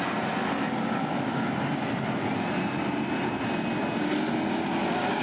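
A pack of stock race car engines running together as the field circles the oval, a steady loud drone with some engines' pitch rising and falling.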